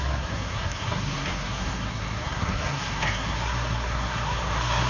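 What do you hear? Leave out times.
John Deere 670CH motor grader's diesel engine running as the machine grades dirt, getting louder as it comes close, its pitch shifting up and down several times.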